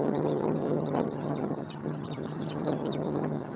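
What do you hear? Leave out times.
A dense chorus of many small birds chirping and twittering without pause.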